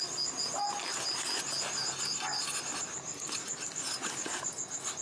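Crickets chirping in a fast, even trill, with a second, lower-pitched cricket trilling alongside for the first couple of seconds. A few faint handling clicks are heard under it.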